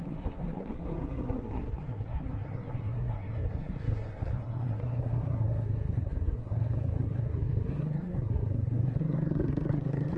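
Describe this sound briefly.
Single-cylinder motorcycle engine running steadily while the bike is ridden.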